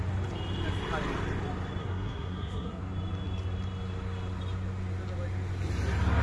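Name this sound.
car horn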